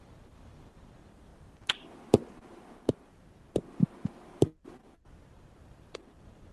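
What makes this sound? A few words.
clicks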